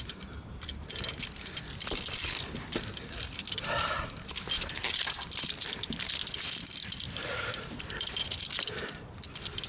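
Metal rope-climbing hardware (carabiners and a Petzl ZigZag mechanical prusik on a single-rope setup) clinking and jangling in quick, irregular clicks as the climber ascends the rope.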